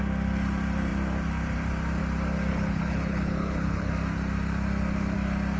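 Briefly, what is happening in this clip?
Small petrol engine of a Kersten K1500 walk-behind implement carrier running steadily, driving a rotating weed brush that scrubs along the kerb and gutter.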